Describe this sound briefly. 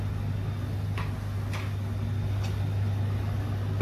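A wooden spoon stirring chicken stew in a nonstick pan, knocking against the pan.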